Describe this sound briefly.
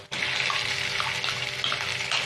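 Mashed boiled potato sizzling as it goes into hot oil with cumin and green chilli paste, with a steady frying hiss and a spoon tapping and scraping in many short clicks.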